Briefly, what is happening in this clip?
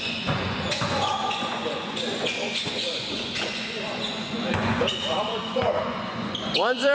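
A basketball being dribbled and bouncing on an indoor court floor during a pickup game, echoing in a large gym, with players' voices calling out over it.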